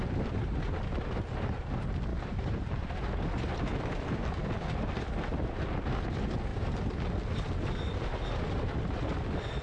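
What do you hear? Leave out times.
Strong wind buffeting the microphone over the rush of water along the hull of a small sailboat heeled and sailing upwind in a rising blow. The rumbling noise is loud and steady throughout.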